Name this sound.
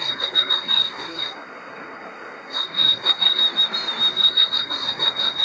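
cockatiel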